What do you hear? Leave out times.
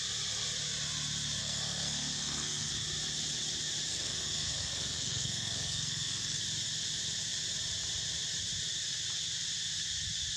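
A loud, steady, high-pitched chorus of insects.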